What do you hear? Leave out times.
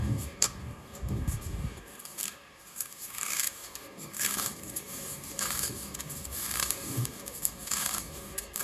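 Plastic seal and stopper of a whisky bottle being handled and peeled open.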